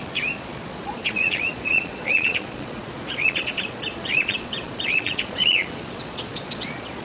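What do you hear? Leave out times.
Small birds chirping: clusters of quick, high chirps with short pauses between them, over a faint steady hiss.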